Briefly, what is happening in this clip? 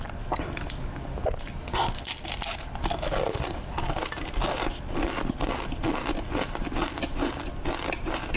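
Close-miked biting and chewing of ice cream in a dark wafer cone: many irregular crisp crunches of the wafer, with soft wet chewing between them.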